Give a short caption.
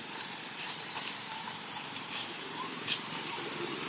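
Steady high-pitched insect drone, with a few faint ticks scattered over it.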